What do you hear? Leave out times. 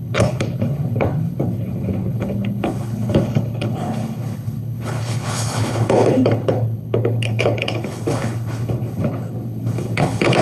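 Flathead screwdriver prying plastic clips off a Volkswagen Golf R's plastic underbody cover: scattered clicks, taps and plastic knocks.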